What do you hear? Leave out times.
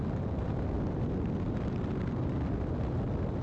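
Loud, steady rush of airflow and engine noise from a light aircraft in flight, heard from a camera mounted under the plane, with the wind buffeting the microphone in a deep rumble.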